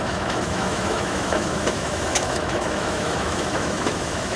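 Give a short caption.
An HP multifunction printer's automatic document feeder pulling a stack of pages through the scanner.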